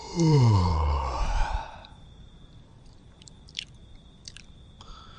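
A snare trap being set off. A sound falls in pitch over about two seconds, with rustling over it. Two sharp clicks and a short rustle follow.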